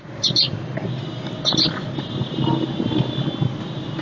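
BMW X1 engine idling in Park, heard from inside the cabin as a steady low hum. Twice, a pair of short high chirps sounds over it, from an unseen source.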